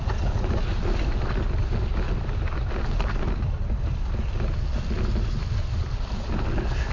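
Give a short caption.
Wind buffeting the microphone: a steady low rumble of wind noise with scattered crackles.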